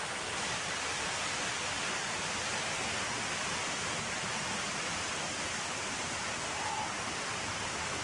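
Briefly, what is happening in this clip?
A steady, even rushing hiss with no change in level, and a few faint short chirps.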